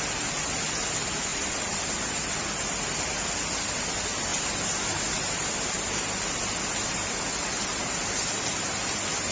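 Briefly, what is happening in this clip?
Heavy rain pouring down, a steady, even hiss that doesn't change.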